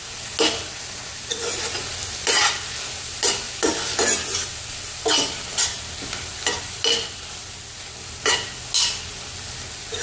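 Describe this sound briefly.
Metal spoon scraping and stirring scrambled egg with onion and tomato in a stainless steel frying pan.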